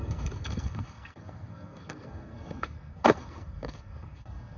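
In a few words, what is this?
skateboard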